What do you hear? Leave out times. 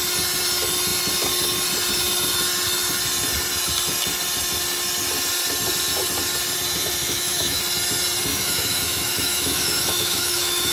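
Cordless drill spinning a wire cup brush against rusty steel diamond plate, scrubbing off loose, flaking rust. A steady motor whine runs over a scratchy grinding of wire bristles on metal, with a few small clicks.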